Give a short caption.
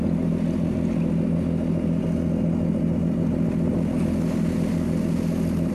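Steady drone of a landing craft's diesel engines running under way.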